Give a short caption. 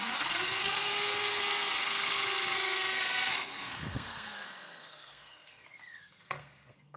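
Electric drill with a masonry bit boring into a plaster wall.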